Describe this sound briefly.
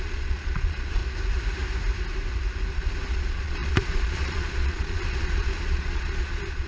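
Wind buffeting a camera mounted on the hood of a moving car, with the car's steady road and engine noise underneath.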